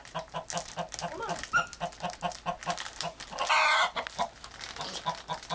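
Broody hen clucking in a steady run of about four short low clucks a second, the agitated sound of a sitting hen disturbed at her nest. A loud, harsh burst about three and a half seconds in.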